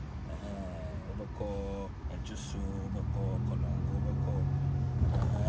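Car interior while driving in city traffic: a steady low engine and road rumble. A low hum swells during the second half.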